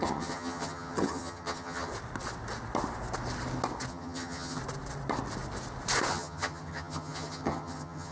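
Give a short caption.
Tennis rally on a clay court.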